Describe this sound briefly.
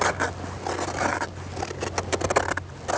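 A tlachiquero's scraper rasping the hollowed-out heart of a pulque maguey (Agave salmiana).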